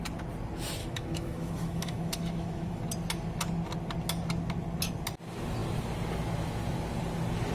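Electric pump motor, its bearings just replaced, running on test with a steady hum. Sharp metallic clicks and taps sound over it during the first five seconds, and the sound drops out briefly about five and a half seconds in.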